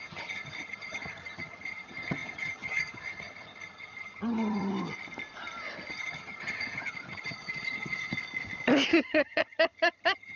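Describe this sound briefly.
Dogs and a barefoot man running and romping on packed dirt: scattered thumps of paws and feet throughout.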